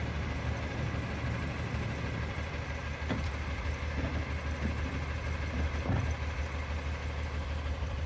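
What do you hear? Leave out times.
Recycling truck's diesel engine running.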